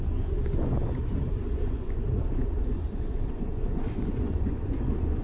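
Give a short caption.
Steady low rumble of wind on the microphone and bicycle tyres rolling over brick paving.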